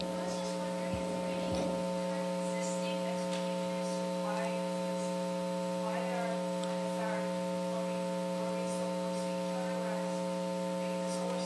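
Steady electrical hum at several fixed pitches, with the faint, distant voice of an audience member asking a question away from the microphone.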